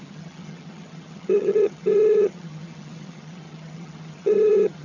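British-style telephone ringback tone: the double ring of an outgoing call, two pairs of short rings about three seconds apart, the first about one and a half seconds in and the second near the end, while the call waits to be answered.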